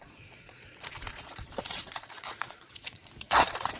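Foil booster pack wrapper crinkling as it is handled and torn open, starting about a second in, with the loudest crackle near the end.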